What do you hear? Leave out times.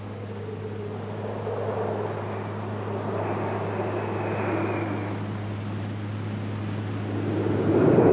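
Strong wind blowing in gusts, with faint whistling tones above it and a steady low hum underneath.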